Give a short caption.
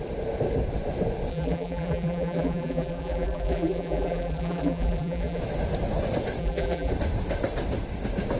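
Passenger train compartment car running at speed along the line: a steady rumble of wheels on the rails with scattered wheel clicks over rail joints, picked up at the carriage window.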